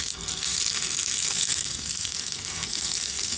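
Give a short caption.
Korean pancakes sizzling steadily as they fry in a nonstick pan, with a few short clicks from a silicone spatula as they are turned over.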